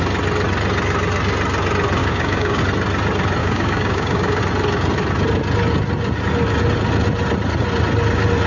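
New Holland tractor's diesel engine running steadily while the tractor is driven, heard from the driver's seat, with a thin steady whine above the engine note.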